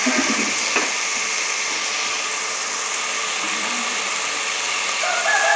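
Vegetables and soya beans frying in oil in an aluminium pot, a steady sizzling hiss as they sauté, with one light click about a second in.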